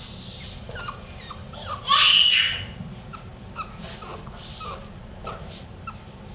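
Six-week-old puppies whimpering and yipping in short, falling squeaks as they play-fight, with one louder yelp a little over two seconds in.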